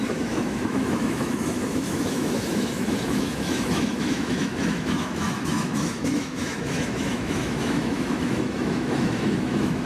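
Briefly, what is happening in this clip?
Freight cars rolling past on steel rails: a steady noise of wheels on track, with quick even clicks of the wheels over rail joints, plainest in the later part.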